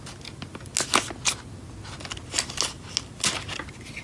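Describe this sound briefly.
A plastic bag rustling and being snipped open with a pair of cutters.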